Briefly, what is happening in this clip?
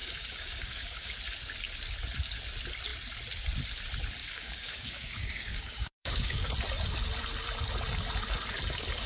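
Steady trickle of running water, a soft even hiss with a low rumble underneath.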